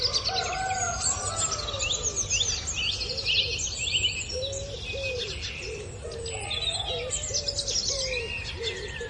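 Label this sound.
birds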